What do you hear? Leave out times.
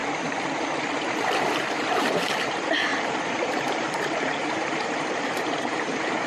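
Shallow rocky stream flowing, with light splashing and clicking as hands search the streambed.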